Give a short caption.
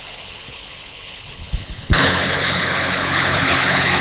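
Chaff cutter and grain grinder running with a steady motor hum.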